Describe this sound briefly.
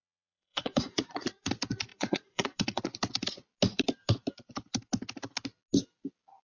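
Typing on a computer keyboard.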